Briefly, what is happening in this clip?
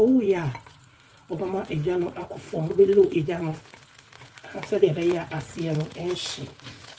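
A person talking over margarine melting in a nonstick pan, with a soft sizzle and the scrape of a wooden spatula stirring it.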